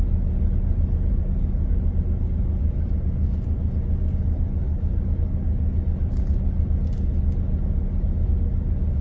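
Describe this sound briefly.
Car engine idling, heard inside the cabin as a steady low hum and rumble.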